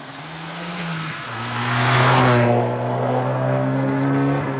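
Car engine running at a steady note that drops in pitch about a second in, swells with a rush of noise around the middle, and shifts pitch again near the end.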